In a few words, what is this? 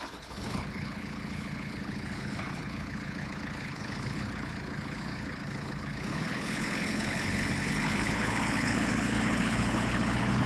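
backhoe engine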